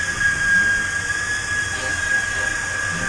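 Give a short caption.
Venom Ozone 3-channel RC helicopter running in a hover: its battery-powered electric motor and rotors give a steady high whine over a hiss, the pitch wavering slightly.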